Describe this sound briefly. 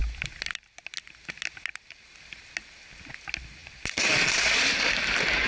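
A lightning strike close by.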